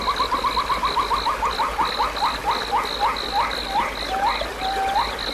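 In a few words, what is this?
whistled call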